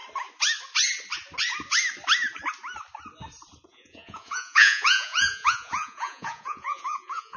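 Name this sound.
puppy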